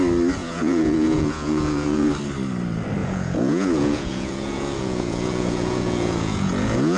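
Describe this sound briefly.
Honda CRF250R's single-cylinder four-stroke engine being ridden hard, heard from on the bike: the revs climb again and again through the gears and drop sharply each time the throttle is chopped, several times over.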